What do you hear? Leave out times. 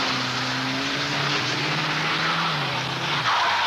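Car engine running hard with tyres squealing and skidding.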